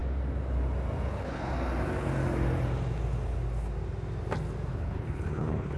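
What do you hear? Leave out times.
Road traffic passing on the street.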